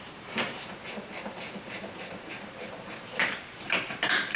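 Ratchet wrench clicking in a quick even rhythm as a car battery terminal clamp is loosened, then a few louder sharp metallic clicks and knocks near the end as the terminal is worked loose.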